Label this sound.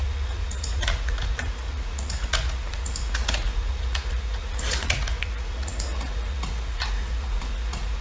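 mouse and keyboard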